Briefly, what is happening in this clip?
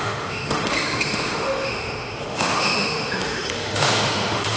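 Badminton rally in a large hall.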